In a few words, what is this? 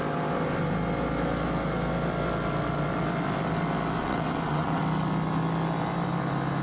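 motor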